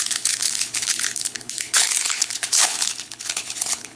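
Plastic hockey card pack wrapper being torn open and crumpled in the hands: a dense crinkling crackle that thins out near the end.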